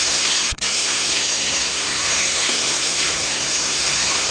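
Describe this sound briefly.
Steady, loud hissing noise of metalworking, from arc welding and grinding on steel frames.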